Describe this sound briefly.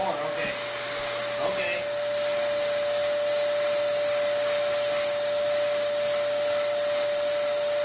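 Dyson canister vacuum cleaner running steadily, a constant whine over rushing suction, its wand nozzle held against a dog's fur.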